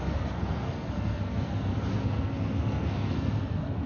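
Road and engine noise heard inside a moving car's cabin: a steady low rumble.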